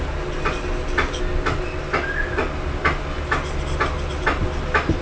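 Marker pen writing on a whiteboard: a string of light, unevenly spaced taps and strokes, about two or three a second, with a short squeak about halfway through.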